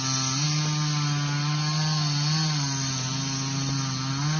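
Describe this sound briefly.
Two-stroke chainsaw running hard through a tree-felling cut. Its engine pitch drops and recovers several times as the chain loads up in the trunk.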